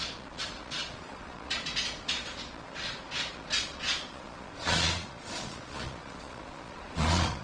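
Steel fittings scraping and squeaking against the square-tube frame of a homemade bandsaw mill in a quick series of short strokes, then two heavier metal clunks, one about four and a half seconds in and a louder one near the end.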